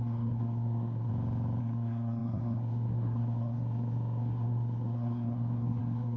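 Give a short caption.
2001 Harley-Davidson Road King's Twin Cam 88 V-twin engine running on the road.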